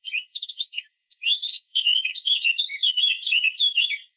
Sound effects > Animals
A morning recording of an Eurasian Blackcap. Edited in Rx11.
Bird, birds, blackcap, chirp, field-recording, morning, nature, songbird